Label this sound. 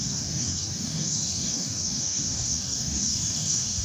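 campfire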